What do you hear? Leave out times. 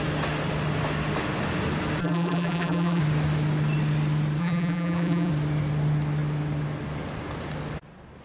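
A heritage passenger train rolling out over the station yard's tracks: a loud, dense rumble and clatter of wheels on rail.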